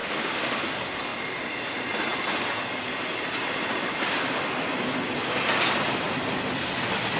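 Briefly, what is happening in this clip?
Loaded double-stack intermodal well cars rolling past: a steady rumble of steel wheels on rail, with recurring clacks and a thin, high-pitched wheel squeal.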